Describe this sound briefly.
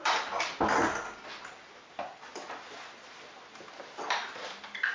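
Plastic draw balls clicking and knocking against a glass bowl as they are dropped in and picked out by hand.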